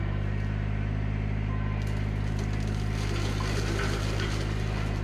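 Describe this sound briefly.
Bobcat E35 mini excavator's diesel engine running steadily under load while its Baumalight CXC530 hydraulic brush mower head shreds brush and limbs.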